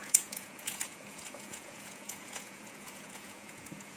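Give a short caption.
Thin clear plastic bag crinkling and rustling in a run of short crackles as a small diecast model tail part is drawn out of it, over a steady low hum.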